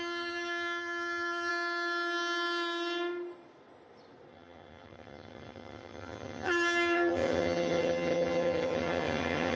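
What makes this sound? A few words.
train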